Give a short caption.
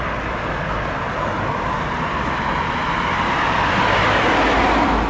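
Road traffic: cars driving past close by on a town street, with steady tyre and engine noise that swells and fades as each one passes, several times over.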